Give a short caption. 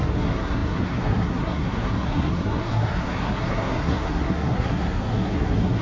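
Loud, steady wind rush over the camera's microphone on a road bicycle coasting downhill at about 40 to 50 mph.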